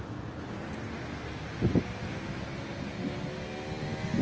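Road traffic and wind noise heard from a moving bicycle, with a brief thump about one and a half seconds in. A motor vehicle's engine grows louder over the last couple of seconds.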